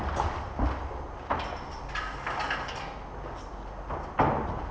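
Footsteps thudding and knocking on wooden scaffold boards and metal scaffold tubes as someone hurries down scaffolding: a few loud thuds, the loudest right at the start and another about four seconds in, over a steady low rumble.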